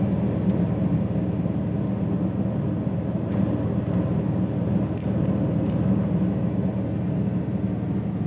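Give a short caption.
Steady low machine drone with a few faint ticks.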